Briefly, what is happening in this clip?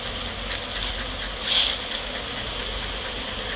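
Indian honeybees (Apis cerana indica) buzzing steadily around an opened hive that is being smoked to calm them.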